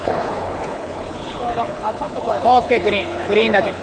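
Curling brooms sweeping the ice ahead of a moving stone, with loud shouted calls from the players about two seconds in that run to the end.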